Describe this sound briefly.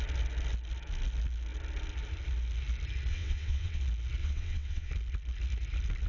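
Steady, loud wind rumbling on the microphone of a handlebar-mounted camera as a road bike rides along a paved road, with a hiss of road and tyre noise above it.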